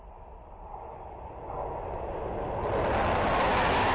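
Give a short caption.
Electric freight train of covered wagons passing close by at speed.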